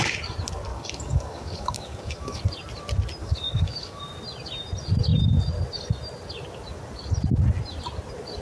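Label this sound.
horse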